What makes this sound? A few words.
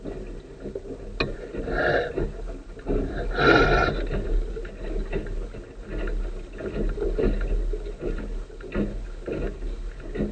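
water splashing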